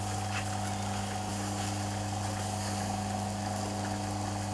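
Small minced-meat kebabs sizzling on a charcoal grill, over a steady low hum.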